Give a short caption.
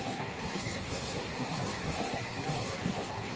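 Duronto Express passenger coaches passing close at speed: a loud, steady rush of steel wheels on rail with a quick, regular clatter as the wheels cross the rail joints.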